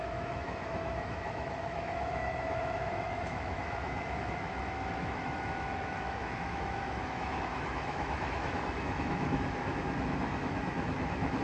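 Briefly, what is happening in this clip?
Odakyu 8000 series field-chopper-control train heard from inside a passenger car while accelerating.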